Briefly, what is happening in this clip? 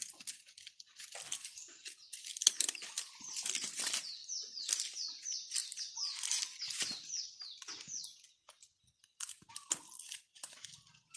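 Charred, dry banana-leaf wrappers crinkling and tearing as they are peeled by hand off grilled rice cakes, a run of crackles and rustles.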